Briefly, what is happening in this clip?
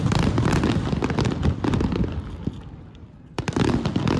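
Finale barrage of aerial fireworks shells bursting in rapid volleys with dense crackling. There are two waves.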